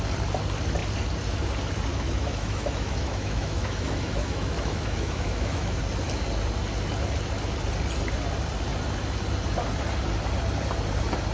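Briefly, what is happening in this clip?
Steady bubbling and trickling of water in aerated live lobster tanks, over a low steady rumble.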